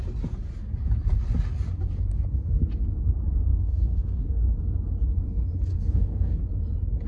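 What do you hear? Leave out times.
Steady low rumble of a car's engine and tyres, heard from inside the cabin while it drives slowly.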